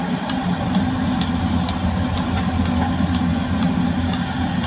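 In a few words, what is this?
diesel engine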